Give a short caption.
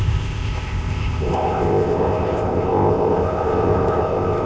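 Freight train cars rolling past close by, a loud steady rumble.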